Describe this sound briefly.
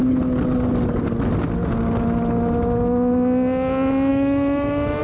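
Honda CBR600RR's inline-four engine running hard on track.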